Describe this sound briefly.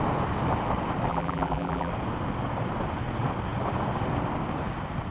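Motorcycle cruising at a steady speed: an even rush of wind over the microphone mixed with engine and road noise.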